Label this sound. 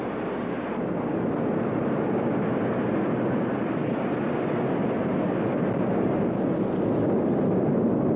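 furnace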